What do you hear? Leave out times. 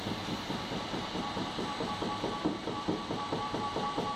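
LEHRA 70 mm briquetting press running under a flywheel drive, with a steady fast knocking and clatter over a constant machine whine.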